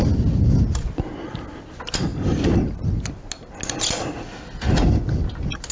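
Metal parts of a wood lathe being handled: a few sharp clicks and light scrapes as a pen-turning mandrel is fitted between the headstock and the tailstock, with soft low rustling between them.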